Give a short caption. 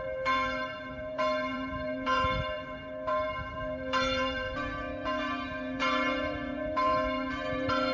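Church bells ringing as a call to prayer: a steady succession of strikes on several bells.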